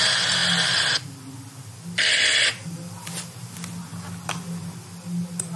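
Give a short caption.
Toy remote-control excavator's small electric motors and plastic gearbox whirring as it drives over gravel.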